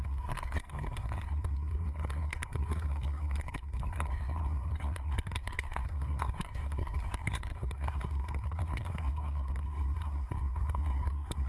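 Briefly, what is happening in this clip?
Mountain bike riding fast over a dirt singletrack, heard from a handlebar-mounted camera: a loud, steady low rumble of wind and vibration on the microphone, with scattered knocks and rattles as the bike hits bumps.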